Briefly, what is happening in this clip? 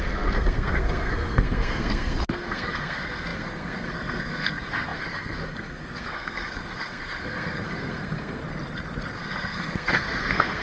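Water rushing and splashing along the hulls of a Hobie Tandem Island sailing kayak under sail through choppy sea.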